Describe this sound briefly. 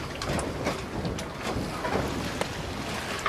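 Wind rumbling on the microphone, with scattered creaks, squeaks and knocks from an iron kinetic sculpture as its arm, wheel and panel swing round.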